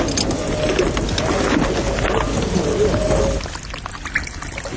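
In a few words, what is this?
horse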